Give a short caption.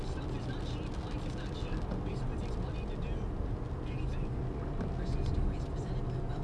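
Car cabin noise while driving at road speed: steady tyre and engine noise.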